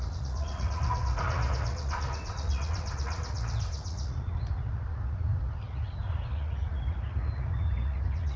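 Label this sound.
songbird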